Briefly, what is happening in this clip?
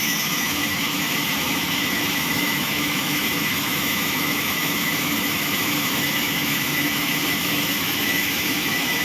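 Horizontal band sawmill running and sawing lengthwise through a squared log, a steady mechanical noise with a constant high singing tone.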